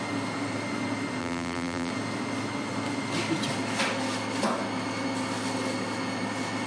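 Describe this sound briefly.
Steady hum of kitchen equipment.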